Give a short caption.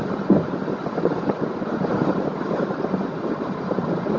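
Road and engine noise inside a moving car's cabin: a steady rumble.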